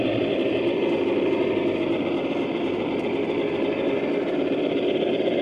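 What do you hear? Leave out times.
Large-scale model train with an onboard QSI sound decoder playing diesel locomotive engine sound through its speaker as it runs along the track. The low engine note steps up and down.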